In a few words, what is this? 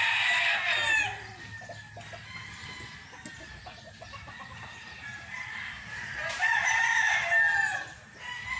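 rooster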